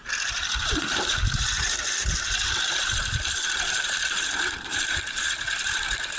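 Spinning reel on a feeder rod clicking rapidly and continuously as line is pulled off the spool: the run of a biting fish, likely a carp.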